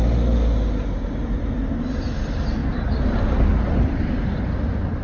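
Motor vehicles passing on the road: a low engine rumble with tyre noise, swelling just after the start and again near four seconds in. A brief hiss comes in about two seconds in.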